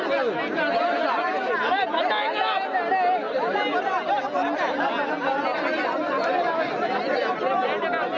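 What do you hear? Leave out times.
Crowd chatter: many people's voices overlapping in a steady hubbub.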